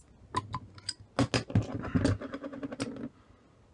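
Crown cap being prised off a beer bottle with a bottle opener: a few sharp metallic clicks and snaps, then about a second and a half of fizzing hiss that stops suddenly.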